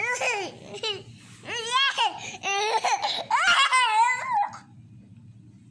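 Toddler laughing in high-pitched bursts, three bouts that stop about five seconds in.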